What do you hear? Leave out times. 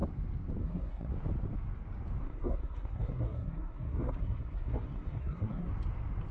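Wind rumbling on the microphone of a camera on a moving bicycle, steady and low, with scattered light clicks.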